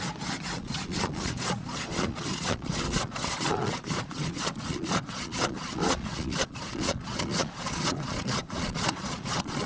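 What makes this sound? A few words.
handsaw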